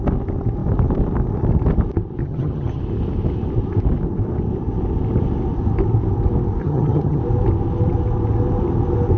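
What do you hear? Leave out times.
Wind buffeting the microphone of a bicycle-mounted camera while riding, together with bicycle tyres running on a concrete path, as a steady rumble with a constant hum.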